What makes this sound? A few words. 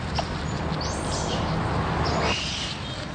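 ambience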